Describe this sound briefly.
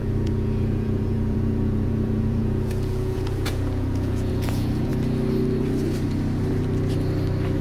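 A car engine idling steadily: a low, even hum whose pitch wavers slightly now and then.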